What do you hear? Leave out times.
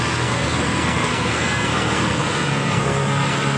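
John Deere tractor engine running steadily under field work.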